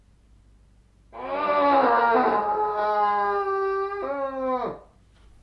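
A long, held, howl-like wailing cry that starts about a second in, wavers slightly, breaks briefly and then drops in pitch as it dies away, lasting about three and a half seconds.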